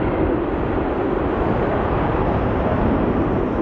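F-16 Fighting Falcon jet in afterburner, climbing away just after takeoff: loud, steady jet noise with no letup.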